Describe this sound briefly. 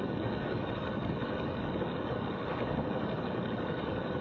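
Steady rush of wind and road vibration on a road bicycle coasting fast down a mountain pass, picked up by an action camera riding with the bike: an even, unbroken noise with a faint steady hum through it.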